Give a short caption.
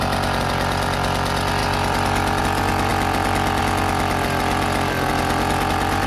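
An old Soviet 1 kW generator set's two-stroke engine running steadily with a rapid, even firing beat, on a fuel mixture the owner suspects is a little off.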